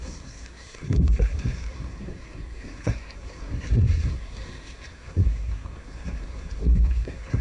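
Wind and choppy water buffeting a kayak-mounted microphone: low rumbles that come in about six irregular gusts over a faint steady hiss.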